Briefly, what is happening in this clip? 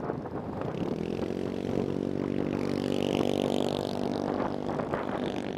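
Motorcycle riding at steady speed.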